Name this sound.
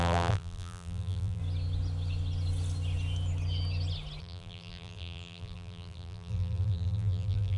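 stream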